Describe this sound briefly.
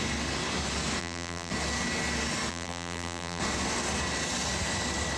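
Business jet's turbofan engines running as it taxis: a loud, steady rush with thin high whining tones over it and a rapid low pulsing underneath.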